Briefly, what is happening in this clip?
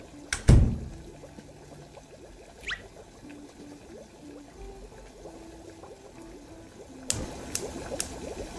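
Pot of water bubbling at a rolling boil.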